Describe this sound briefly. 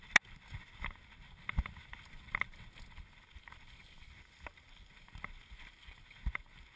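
Cube LTD Pro mountain bike descending a rough dirt singletrack at speed, heard through a GoPro housing.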